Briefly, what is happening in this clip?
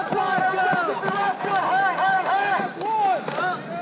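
Several young voices shouting and calling over one another, with scattered sharp clacks of skateboards hitting concrete.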